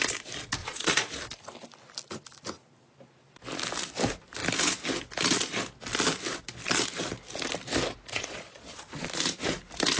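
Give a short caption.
Slime squeezed, kneaded and stretched by hand, making sticky clicks and pops.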